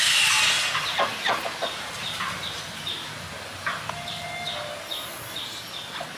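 Chickens clucking: a louder call at the very start, then many short, high-pitched chirps.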